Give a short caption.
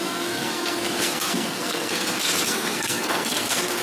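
Doosan DX225 hydraulic excavator demolishing a concrete-and-brick building.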